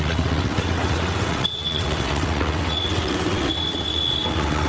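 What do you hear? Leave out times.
Steady street traffic noise over a continuous low rumble, with a few short high-pitched tones breaking in now and then.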